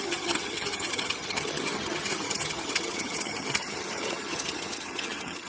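Handheld butane kitchen torch hissing steadily as its flame plays on a cracker topped with meat and cheese, with many small crackles throughout.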